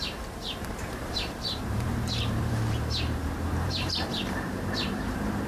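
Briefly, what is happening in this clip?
A bird chirping steadily.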